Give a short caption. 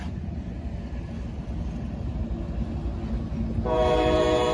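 Horn of a CSX GE freight locomotive.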